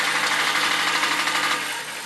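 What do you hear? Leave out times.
Vibratory feeder of an automatic linear weighing machine buzzing with a rapid, even rattle as it shakes peanuts forward into the weigh hopper.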